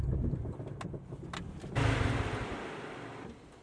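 Subaru Impreza's flat-four engine running, heard from inside the cabin, stops under a second in. A couple of clicks follow, then about two seconds in a sudden burst of hiss that fades away over a second and a half.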